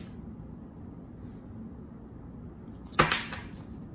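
Tarot cards being handled in quiet room tone: a short crisp card sound at the start as a card is laid down, then one sharp snap of the deck about three seconds in, the loudest sound.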